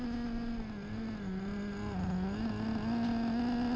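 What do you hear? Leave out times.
Two-stroke nitro engine of a Traxxas Revo 4x4 RC truck running at high revs.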